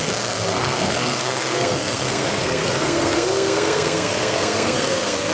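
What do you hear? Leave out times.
Several demolition derby cars' engines revving together, loud and continuous, their pitches overlapping as each driver repeatedly speeds up and backs off.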